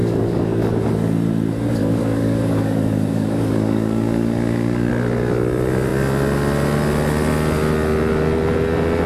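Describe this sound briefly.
Yamaha MT-15's single-cylinder engine running loud through an aftermarket Akrapovic exhaust.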